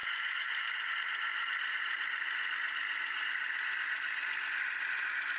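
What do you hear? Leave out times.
DCC sound decoder in a model Western diesel-hydraulic locomotive playing its twin diesel engines working as the train pulls away, heard through the model's small speaker with a squealing edge.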